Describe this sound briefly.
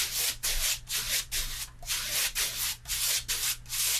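Paintbrush stroking back and forth across a stretched canvas.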